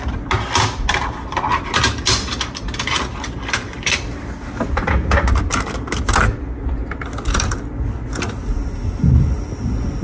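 Quick plastic clicks and clatter of a cassette tape being handled and loaded into the open cassette door of an Akai GX-9 deck, followed by a few separate clicks from the door and the front-panel buttons. A faint high whine starts near the end.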